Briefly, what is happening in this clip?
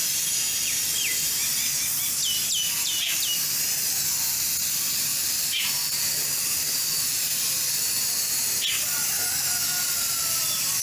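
Aerosol spray-paint can hissing steadily as paint is sprayed. Short high bird chirps come now and then through it.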